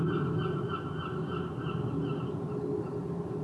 Sound effects > Animals
Some seagulls fly overhead squawking. Recorded on a back-garden in a small town in the UK. Afternoon of saturday 12-Apr-2025. Sunny, temperature ~18C, slight breeze. Noise reduction applied in Audacity to remove airplane and distant traffic noise.
field-recording, bird, Dare2025-05